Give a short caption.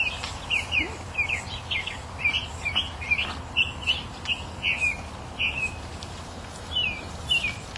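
Small birds chirping.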